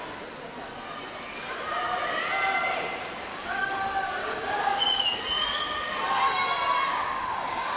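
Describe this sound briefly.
Spectators shouting and cheering over the splashing of backstroke swimmers.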